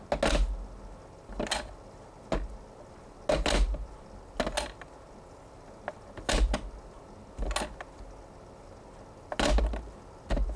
Sound effects > Objects / House appliances
COMTelph-Blue Snowball Microphone, CU Landline Pushbutton, Pick Up, Hang Up, Slam Reciever Nicholas Judy TDC
A landline pushbutton telephone picking up, hanging up and slamming the reciever.